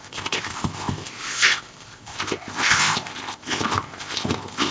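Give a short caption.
Slime being pressed and kneaded by hand, crackling and popping in bursts of dense small clicks. After a brief cut, blue slime squeezed and pulled between two sponge blocks crackles in short bursts.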